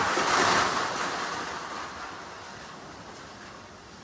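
Typhoon gale and driving rain: a loud gust that eases off over the following seconds.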